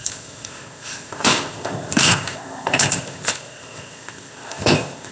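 Several sharp knocks and clatters of a washing machine's casing and tools being handled: one about one and a half seconds in, a cluster from about two to three and a half seconds, and a loud one near five seconds.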